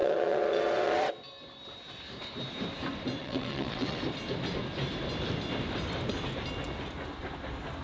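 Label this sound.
steam locomotive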